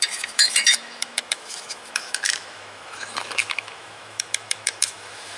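Flat pieces of slate and shale tapped and clicked against each other in light, sharp strikes, in small groups, ending with a quick run of about five taps. The stones are being sounded to tell glassy-ringing slate from duller shale.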